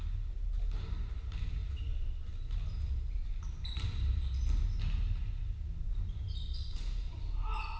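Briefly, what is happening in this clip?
A basketball bouncing repeatedly on the wooden floor of a large sports hall during play.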